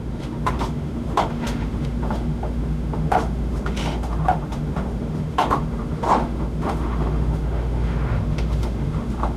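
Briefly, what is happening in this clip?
Kittens' paws and claws on a carpeted cat tree making irregular soft taps, clicks and scuffs as they tussle, over a steady low hum.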